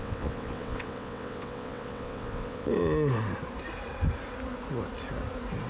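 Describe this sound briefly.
Honeybees buzzing over an open hive, a steady hum.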